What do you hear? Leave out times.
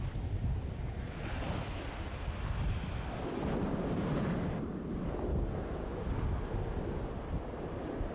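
Small ocean waves breaking and washing up the sand in foam.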